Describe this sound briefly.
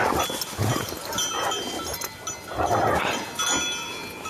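Flock of sheep: scattered bleats over the light, steady ringing of sheep bells.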